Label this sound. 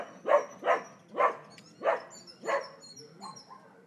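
dog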